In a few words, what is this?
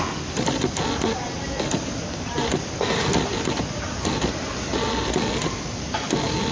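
monkey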